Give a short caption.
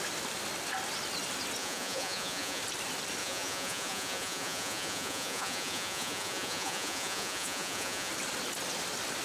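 Steady rain falling on leaves and surfaces: an even hiss with scattered drop ticks and a few louder single drips now and then.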